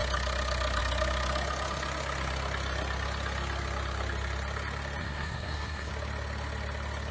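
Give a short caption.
International B275 tractor's four-cylinder diesel engine running steadily as the tractor drives off.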